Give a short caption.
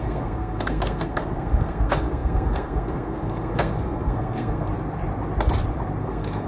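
A hand vegetable peeler scraping the skin off a bottle gourd in quick, irregular strokes, each one a short rasping click.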